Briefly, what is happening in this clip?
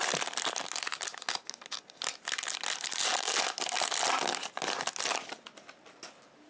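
A trading card pack's foil wrapper crinkling as it is torn open and pulled apart, in two long spells of loud crackling.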